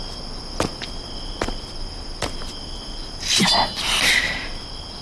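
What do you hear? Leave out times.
Steady high-pitched chirping of crickets in a night-time chorus.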